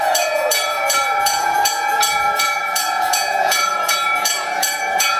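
A puja bell rung rapidly and steadily, about three strikes a second, its ringing tones overlapping. Beneath it runs a lower sustained tone that glides down about a second in.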